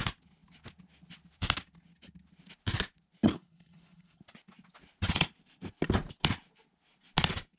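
Mini sledgehammer striking a hand impact driver set in a Phillips screw on a Subaru short block's cover: about nine sharp knocks at irregular spacing, driving stubborn screws loose.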